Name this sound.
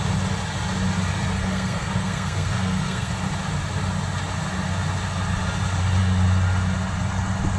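combine harvester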